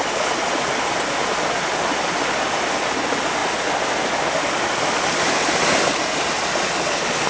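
Small waterfall: water pouring and rushing in a steady, even hiss.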